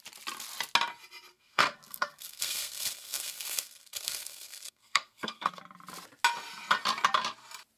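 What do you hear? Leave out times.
Plastic wrapping crinkling and tearing as it is pulled off black donut-maker plates, mixed with knocks and clinks of the plates being handled and laid down. The sounds come in irregular bursts with short pauses.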